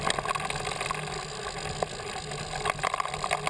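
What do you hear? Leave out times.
Ride noise picked up by a handlebar-mounted camera on a mountain bike rolling down a gravel fire road: tyres crunching on gravel and a steady stream of rattles and knocks as the bike, without good suspension, jolts over the rough surface, over a low rumble of wind on the microphone.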